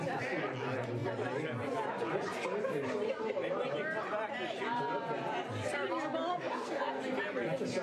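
Many people talking at once in a large room: overlapping conversation and chatter among a congregation, no single voice clear.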